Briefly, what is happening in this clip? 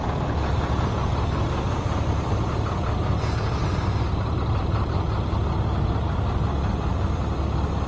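International 4300 dump truck's MaxForce DT inline-six diesel idling steadily.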